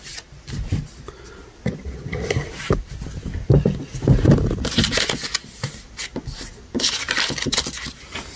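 Sheets of paper being handled on a tabletop: rustling, sliding and light scrapes in several uneven bursts, the loudest about halfway through and again near the end.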